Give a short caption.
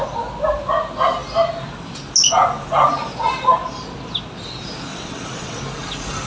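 Animal calls.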